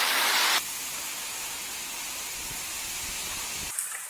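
Heavy rain and hail pouring down, a steady rushing hiss over a low rumble. The sound changes abruptly about a second in and again near the end, where sharp ticks of hail striking come through.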